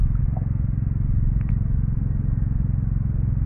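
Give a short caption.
A small engine running steadily at an even low pitch, with a few faint light ticks over it.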